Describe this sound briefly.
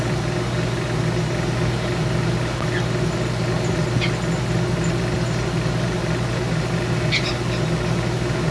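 Steady low mechanical hum of several held tones, with a few faint, brief ticks or taps scattered through.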